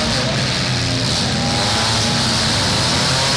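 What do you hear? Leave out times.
Several demolition-derby cars' engines revving hard together, their pitches rising and falling as they overlap, very loud, with a steady hiss over them.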